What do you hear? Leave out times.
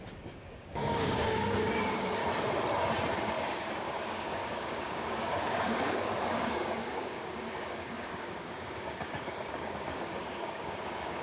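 Shatabdi Express LHB coaches passing close on the adjacent track, heard from the open door of a standing train.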